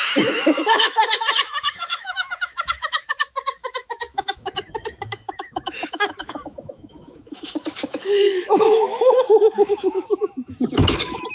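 People laughing in rapid, pulsing bursts of laughter, with a short lull a little past the middle before the laughter picks up again.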